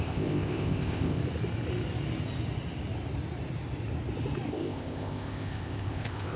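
Steady low rumble of nearby road traffic, with feral pigeons cooing faintly now and then.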